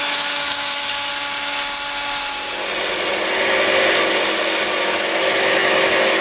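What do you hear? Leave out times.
A steel rod being abraded.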